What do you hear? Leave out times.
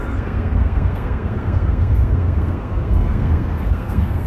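Town street ambience: a steady mixed hum of distant traffic and passersby.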